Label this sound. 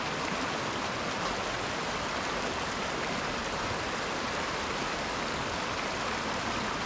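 stream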